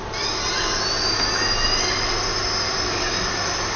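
A recording of killer whale calls played over a hall's loudspeakers, faint: several thin, high-pitched whistles held steady, one gliding up about a second in.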